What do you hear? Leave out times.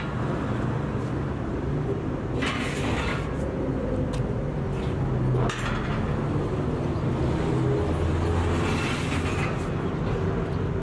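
Steady street noise with passing traffic, broken by several knocks and clatters as light wooden window frames are handled and leaned against a wall.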